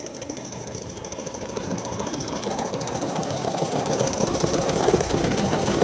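Gauge 1 live-steam model locomotive approaching along the track, its fast rhythmic running noise and high steam hiss growing steadily louder.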